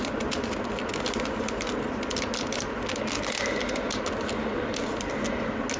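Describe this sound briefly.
Mirror cube (3x3 shape-mod puzzle) being turned by hand as a move sequence is repeated: its plastic layers make a quick, irregular run of small clicks and clacks over a steady hiss.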